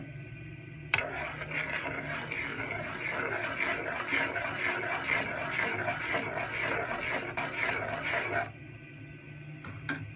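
Metal spoon stirring and scraping around the bottom of an aluminium saucepan of jaggery syrup as it cooks down. There is a rapid steady rasping, with one sharp clink about half a second in. The stirring stops about eight and a half seconds in, followed by a few light taps.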